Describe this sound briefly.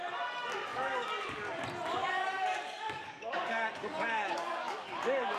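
Basketball game sound in a gym: the ball bouncing on the hardwood court amid players' and spectators' voices echoing in the hall.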